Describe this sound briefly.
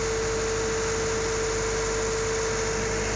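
Farm tractor engine running steadily, with a steady high whine over the engine sound.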